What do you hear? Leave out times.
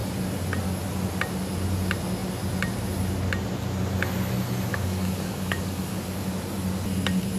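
A grease gun pumping grease into a forklift's grease nipples.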